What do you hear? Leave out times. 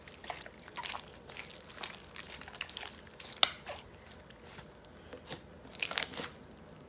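Clay cracking.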